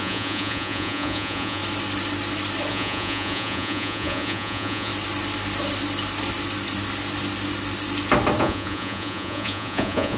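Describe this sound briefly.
Sliced onions frying in hot oil in a non-stick kadai, a steady sizzle while they are stirred.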